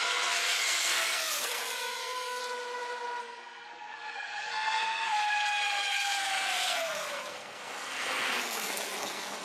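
Open-wheel racing cars passing one after another at full speed, their high-revving engines dropping sharply in pitch as each goes by. The loudest pass comes about five seconds in.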